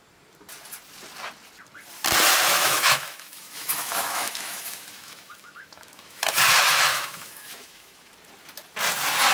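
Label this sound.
grain pouring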